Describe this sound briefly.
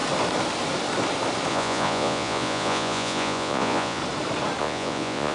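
Westinghouse escalator running while carrying a rider down: a steady mechanical noise with occasional faint clicks.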